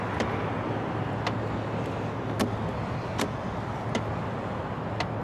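A steady low hum from the Jaguar XJR's supercharged V8 idling, with about six sharp clicks from the door handle and latch as the door is pushed to and the soft-close mechanism draws it shut against the frame.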